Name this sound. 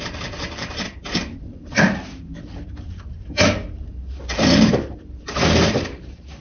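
sewing machine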